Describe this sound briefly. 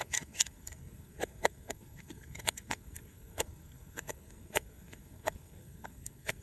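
Small hand tool and fingers clicking and scraping against the plastic housing of a BlackBerry Q10 phone during disassembly: scattered, irregular light clicks.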